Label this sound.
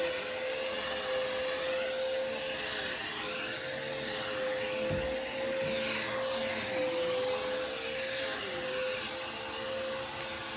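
vacuum cleaner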